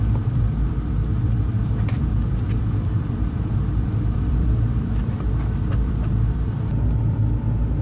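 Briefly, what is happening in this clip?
Steady low rumble of a running engine, with a few light clicks over it.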